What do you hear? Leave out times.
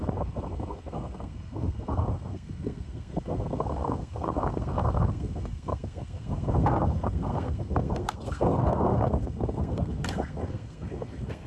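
Wind buffeting a phone microphone in loud gusts, with a few sharp cracks of bat on ball in cricket nets.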